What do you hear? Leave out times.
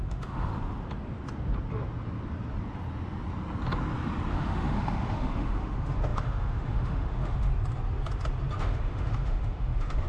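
Steady low rumble of wind and road noise on a moving bicycle.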